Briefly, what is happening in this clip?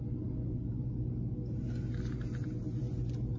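Steady low rumble of blizzard wind buffeting the microphone.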